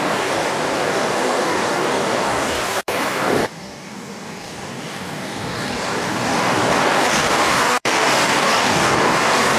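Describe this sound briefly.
Jet engines of F/A-18 Super Hornet fighters on an aircraft carrier's flight deck: a loud, steady roar of engines at high power, broken by several sudden cuts.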